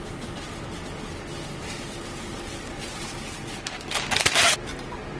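A sheet of baking paper pulled off its roll and torn against the box's serrated cutting edge: a loud tearing rasp lasting under a second about three and a half seconds in, followed by a single click. Before it there is soft rustling of paper and wrap over a steady background hum.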